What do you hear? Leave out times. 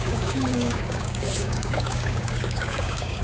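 Small waves lapping and trickling at the lake's edge, over a steady low hum.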